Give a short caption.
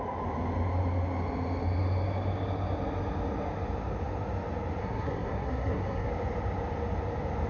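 A Bombardier Mark II SkyTrain car running in a tunnel, heard from on board.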